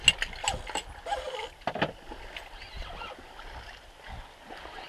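Water lapping against a boat's hull at sea, a steady low wash with scattered short clicks and creaks.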